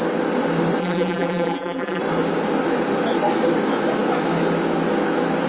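Hiroshima streetcar heard from inside the driver's cab: a steady running noise, with a sharp click a moment in and a short high hiss about one and a half seconds in.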